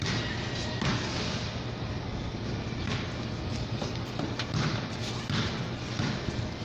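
A ball bouncing on a concrete court, plausibly a basketball: about seven sharp bounces at uneven intervals of one to two seconds, over steady outdoor background noise with a low hum.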